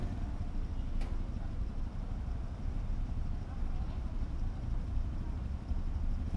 Av. Panorama, Valle del Campestre, León, Gto., Mexico - At Panorama Park.
I made this recording on September 9th, 2021, at 8:17 p.m.
I used a Tascam DR-05X with its built-in microphones and a Tascam WS-11 windshield.
Original Recording:
Type: Stereo
En el Parque de Panorama.
Esta grabación la hice el 9 de septiembre de 2021 a las 20:17 horas.
Guanajuato, México, 9 September, 20:17